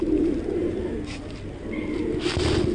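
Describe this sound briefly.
Domestic pigeons cooing, a low wavering coo that goes on and off.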